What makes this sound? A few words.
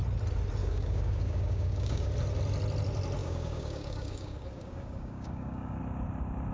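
motorcycle engine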